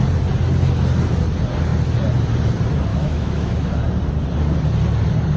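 Tour boat's engine running steadily underway, a low even drone, with wind buffeting the microphone and water rushing past the hull.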